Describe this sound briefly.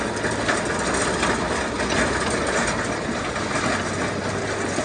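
Tractor-mounted V-plow blade scraping packed snow and ice off a road surface with a continuous grinding, crackling noise, over the steady run of the tractor's engine.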